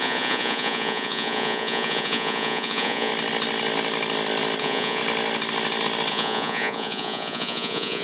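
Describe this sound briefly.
Zenoah two-stroke chainsaw engine running steadily without cutting.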